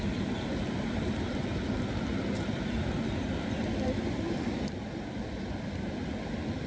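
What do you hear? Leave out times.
Steady rushing outdoor noise with no distinct events.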